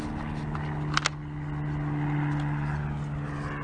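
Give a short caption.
A steady engine drone that swells and fades slowly.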